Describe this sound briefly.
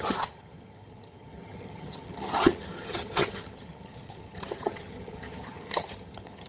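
Gloved hands picking, scraping and tearing at a small cardboard shipping box that is hard to get open, in irregular rustling and ripping bursts with sharp clicks.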